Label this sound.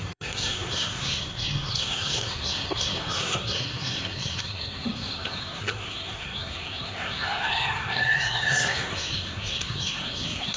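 rooster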